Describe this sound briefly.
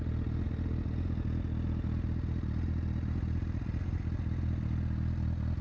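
Honda CBR1000RR inline-four running through a Moriwaki aftermarket muffler.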